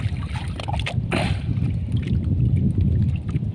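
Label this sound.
wind noise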